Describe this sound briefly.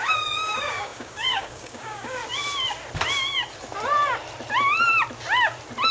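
Newborn Scottish Terrier puppies squeaking and whimpering as they nurse.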